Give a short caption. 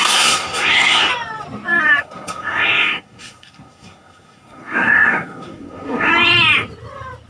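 Kittens mewing again and again: short high calls that each rise and fall in pitch, coming in runs with short pauses.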